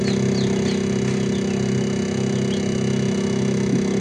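Small egg incubator running during its automatic egg-turning cycle, giving a steady motor hum. Short, high, falling peeps of newly hatched chicks are heard over it, and there is a small tap near the end.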